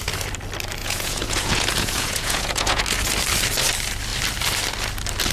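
Newspaper pages rustling and crinkling as they are handled, with many small sharp crackles.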